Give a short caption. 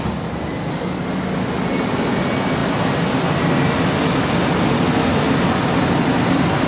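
Buick Roadmaster V8 in a 1960 International Harvester swap being started.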